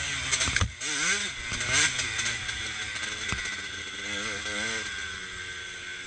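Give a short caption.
Two-stroke KTM dirt bike engine, heard from a camera on the bike, revving up and down with the throttle as it rides a trail.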